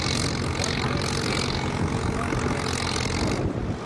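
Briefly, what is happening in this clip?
Vintage tractor engine running hard under load as it drags a weight-transfer sled, a steady, loud drone.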